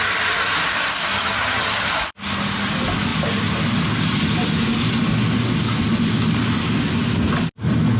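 Raw beef brisket chunks sizzling in hot oil on a bed of fried onions, ginger and garlic, stirred with a wooden spoon, with a steady frying hiss. The sound cuts out completely twice for an instant.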